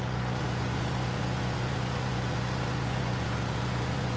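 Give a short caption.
Engine of a Miller Bobcat 250 engine-driven welder-generator running steadily while powering the welding, a continuous drone whose pitch shifts slightly now and then, with a steady hiss over it.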